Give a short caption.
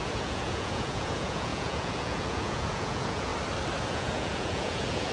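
Waterfall rushing: a steady, loud wash of falling water that does not change.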